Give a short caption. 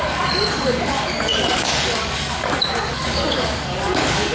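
Table tennis balls clicking off paddles and tables in irregular runs of sharp ticks during rallies, from this table and neighbouring ones, over the steady talk of people in the hall.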